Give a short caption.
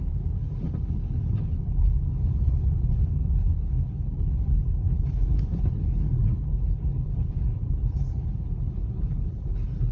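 Low, steady rumble of a car driving on a wet road, heard from inside the cabin.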